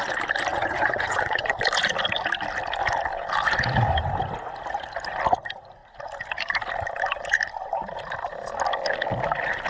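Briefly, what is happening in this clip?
Water gurgling and rushing around a submerged camera as a snorkeler moves along a riverbed, with dull knocks, heard as through an underwater housing.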